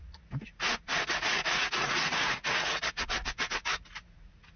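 A hand rummaging through a pile of loose Lego bricks in a plastic storage tub, the small plastic pieces clattering and scraping together for about three seconds.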